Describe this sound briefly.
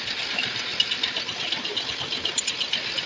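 Hino straight-six diesel engine running with a fast, even clatter, while fuel sprays from the loosened fittings at its injection pump.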